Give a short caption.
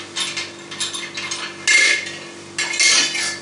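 Copper alembic column clinking and knocking against the copper pot as it is worked loose and lifted off.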